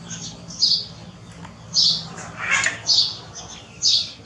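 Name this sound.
monkey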